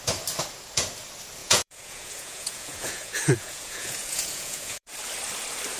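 Scattered snaps and crunches of footsteps pushing through forest undergrowth over a steady background hiss, with a short low falling voice sound about three and a half seconds in.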